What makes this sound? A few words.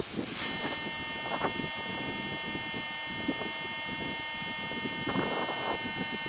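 air pump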